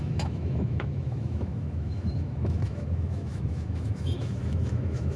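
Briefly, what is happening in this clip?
Steady low rumble of street noise with traffic, with scattered sharp clicks and light scrapes as flatbread is handled on a table.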